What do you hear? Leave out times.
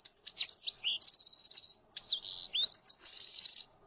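A wren singing in two long bouts, each a string of quick, falling whistled notes alternating with harsh buzzy trills.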